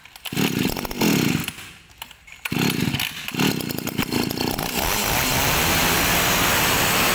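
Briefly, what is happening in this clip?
Komatsu G36 36cc two-stroke chainsaw being pull-started: about five quick pulls on the starter cord.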